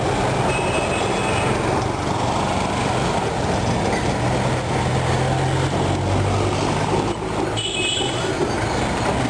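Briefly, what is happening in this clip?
Kolkata electric tram running along street rails and passing close by: a continuous rumble of wheels on track with a steady low hum.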